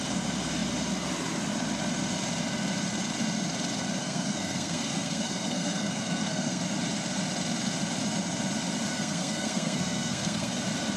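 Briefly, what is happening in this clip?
Airbus H145 helicopter running on the helipad with its rotor turning: a steady whine from its twin turboshaft engines at several pitches over a dense rotor hum, held at ground run before lift-off.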